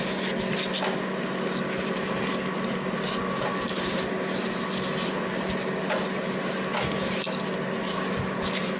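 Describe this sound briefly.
Hand tap being worked back and forth to cut threads in a hole in a Wisconsin VH4D's crankshaft: light metallic clicks and knocks from the tap wrench.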